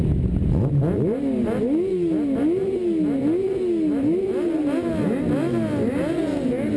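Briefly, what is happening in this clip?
Sport motorcycle engines idling in a group at a standstill.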